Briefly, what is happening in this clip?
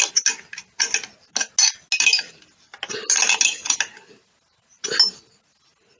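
Irregular metallic clinks and rattles of a wrench, nuts and a loose saw chain being handled while a chain sprocket and bar are bolted onto a homemade electric saw.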